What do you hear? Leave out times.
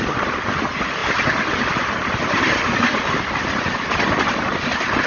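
Running noise heard from aboard a moving passenger train, with the rattle of wheels over the rails.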